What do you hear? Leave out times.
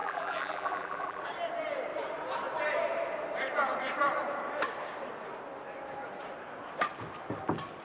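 A badminton rally.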